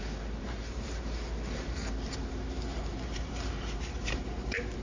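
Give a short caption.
A few sharp clicks and knocks of gloved hands pulling and unclipping plastic parts and connectors in a car's engine bay, over a steady background hum.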